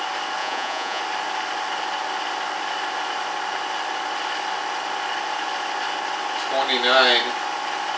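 Homemade magnetic motor with its magnet rotors spinning at around 3,000 rpm, giving a steady whine of several held pitches. A brief voice sound comes in near the end.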